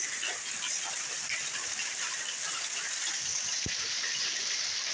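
Hailstorm: hailstones and heavy rain pelting down in a steady dense hiss, with many small hard ticks of stones striking surfaces. One dull knock about four seconds in.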